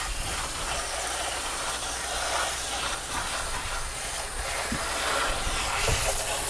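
Water from a kitchen faucet's pull-down sprayer spraying steadily onto chopped kale in a plastic salad spinner basket and splashing into a stainless steel sink.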